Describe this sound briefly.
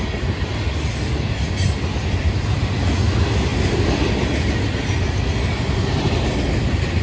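Florida East Coast Railway freight train's hopper and covered hopper cars rolling steadily past, their steel wheels rumbling and clacking on the rails.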